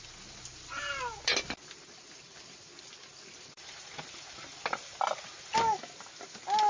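Short high cries, each falling in pitch: one about half a second in and two more near the end, with a few light knocks between them.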